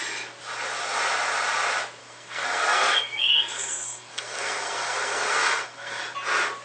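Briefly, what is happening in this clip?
Someone blowing hard by mouth onto wet acrylic paint on a canvas to push it out into blooms.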